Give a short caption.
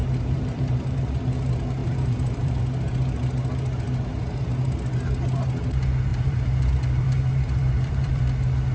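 Propeller and engine drone of an ATR 72-600 twin turboprop, heard from inside the cabin.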